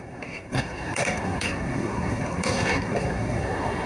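Metal ladle stirring thick curry in a kadhai, knocking against the pan with about four sharp clinks in the first three seconds.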